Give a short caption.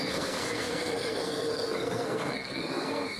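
Go-kart engine heard from the driver's helmet, running hard and rising and falling in pitch as the kart lifts off and accelerates through the corners. Short high tyre squeals come in the turns.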